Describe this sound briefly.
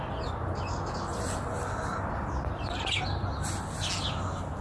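Small songbirds chirping on and off.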